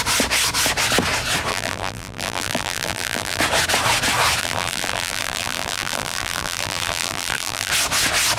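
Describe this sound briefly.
Hand sanding with a coarse 80-grit sanding sponge, rubbed in quick, steady back-and-forth strokes over spackle on a foam model-airplane wing.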